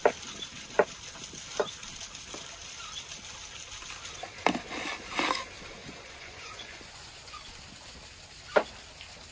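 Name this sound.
knocks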